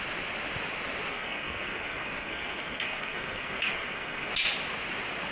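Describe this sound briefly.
Steady rushing of river water.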